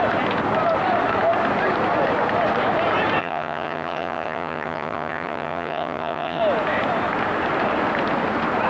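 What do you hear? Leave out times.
Crowd noise of many voices talking and shouting over one another, with scattered calls and yells rising above the babble; no single voice stands out.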